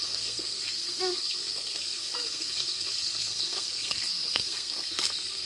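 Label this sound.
ambient noise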